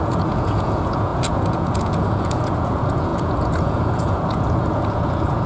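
A cat eating dry kibble from a plastic dish: scattered small crisp crunches as it chews. Under them runs a steady low rumble.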